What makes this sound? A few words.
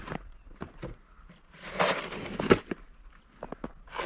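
snow shovel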